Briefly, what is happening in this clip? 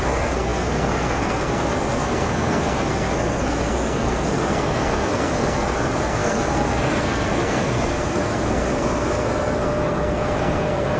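Helicopter engine and main rotor running steadily, heard from inside the cabin with the doors open, with a steady whine over a low hum.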